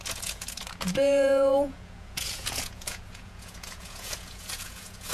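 Packaged craft items being handled: a run of light clicks and crinkly rustles, over a faint steady hum.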